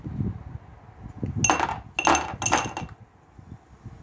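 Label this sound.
glass clink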